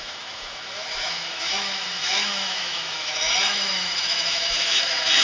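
Small motorcycle engines running close by, a buzzing note that rises and falls as the throttle is blipped several times, growing louder toward the end as a bike pulls past.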